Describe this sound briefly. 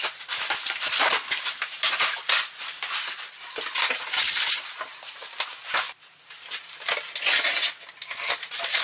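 Unpacking: cardboard box flaps and plastic wrapping rustling as parts are handled, with irregular knocks and clinks of the parts being set down.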